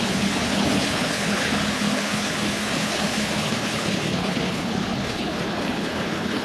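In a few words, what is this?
go-kart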